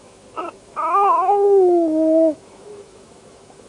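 A baby vocalizing: a brief sound, then one drawn-out whiny cry about a second and a half long that drops slightly in pitch.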